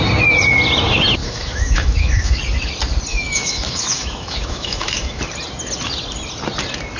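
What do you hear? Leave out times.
Many small birds chirping and twittering over a steady outdoor hiss, as at a weaver bird nesting site.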